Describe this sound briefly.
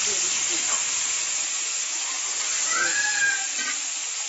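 Small chapila fish frying in hot oil in a kadai.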